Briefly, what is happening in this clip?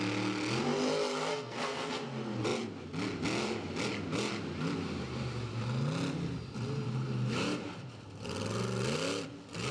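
Monster truck engine revving hard and dropping back again and again as the truck drives and manoeuvres on a dirt track, broken by many sudden knocks and bangs.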